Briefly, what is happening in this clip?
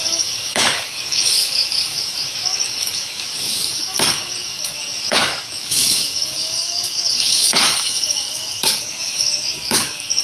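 A machete chopping into a tree trunk near its base.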